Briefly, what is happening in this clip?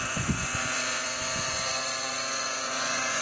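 Hawkpro 32 nitro RC helicopter's glow engine and rotors spooling up.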